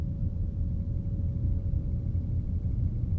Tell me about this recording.
Multilayered drones dominate the soundscape of a forest surrounding an operational sand plant. A deer announces its displeasure of my being present halfway through. There is no sound manipulation in this recording.